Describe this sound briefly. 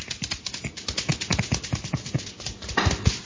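Hands massaging a man's head.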